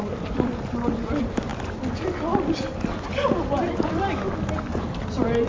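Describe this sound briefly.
Steady footsteps of someone walking on a tarmac street, with people's voices talking indistinctly in the background.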